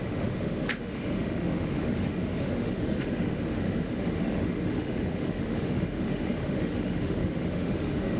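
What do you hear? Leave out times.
Wind buffeting the microphone, a steady low noise.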